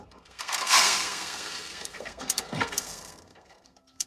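A coffee roaster's metal drawer being pulled out with freshly roasted beans in it: a rush of rattling about a second in that fades away, then a few light clicks and rattles as the beans are stirred by hand.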